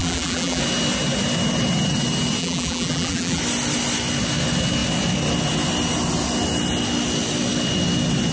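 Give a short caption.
Pressure washer running steadily: a constant motor-and-pump hum under the loud hiss of the water jet spraying a car's wheel and tyre.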